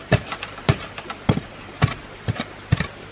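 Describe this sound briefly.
Wooden pole jabbed repeatedly down into a hole in dry, stony soil.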